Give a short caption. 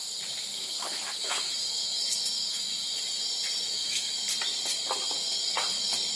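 Steady high-pitched chorus of crickets and other night insects, with scattered light clicks and footsteps.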